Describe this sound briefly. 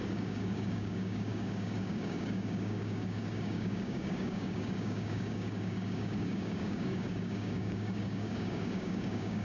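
Cabin noise inside a Boeing 767-300 airliner taxiing on the ground. The jet engines at low taxi power give a constant hum with a steady low drone, unchanging throughout.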